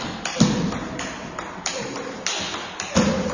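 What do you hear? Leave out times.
Table tennis rally.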